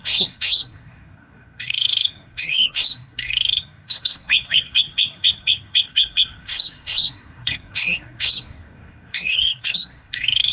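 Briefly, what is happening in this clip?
Cucak ranting, a leafbird, giving its loud fighting call to a rival.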